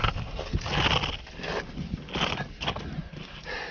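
Irregular scuffs and rustles, about one or two a second, as a person crawls out from under a car over gritty bare ground, clothing dragging and rubbing.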